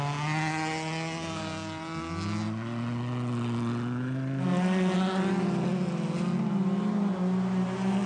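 Folkrace cars' engines revving hard on a dirt track. The pitch drops and climbs again with gear changes about one and a half seconds in, then jumps higher and louder about four and a half seconds in as the engines come on full throttle.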